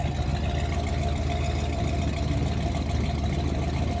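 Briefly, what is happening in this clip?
1971 Buick Riviera GS's 455 V8 idling steadily, heard at the tailpipes: an even, low exhaust note.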